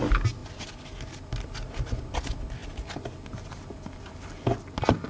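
Trading cards being handled: a sharp tap as the stack is set down on the table at the start, then faint, scattered flicks and slides as cards are moved one by one off the front of the stack, with a few more near the end.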